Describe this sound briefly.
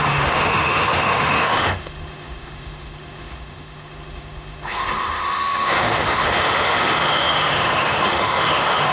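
Craftsman 20V battery-powered six-inch chainsaw cutting into a tree trunk in three runs with short pauses between. The electric motor's whine settles slightly lower as the chain works through the wood.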